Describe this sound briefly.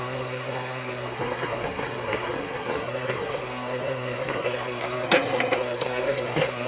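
Hydraulic excavator's diesel engine and hydraulic pump running steadily with a constant hum and whine.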